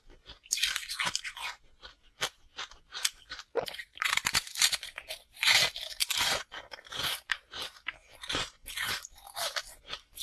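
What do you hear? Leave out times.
A person crunching and chewing pink ice discs: dense runs of sharp cracks and crackles as the ice is bitten and ground, with short pauses between bites.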